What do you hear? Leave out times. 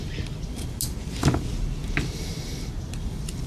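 A few short, sharp plastic clicks and cable handling as MC4 solar panel connectors are snapped together.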